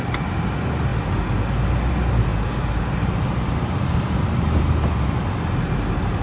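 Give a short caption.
Steady engine and road rumble of a Ford Transit camper van driving along, heard from inside the cab.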